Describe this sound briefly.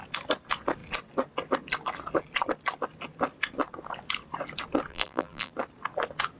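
Close-miked eating of sauce-glazed skewered food: rapid, continuous chewing clicks and mouth sounds.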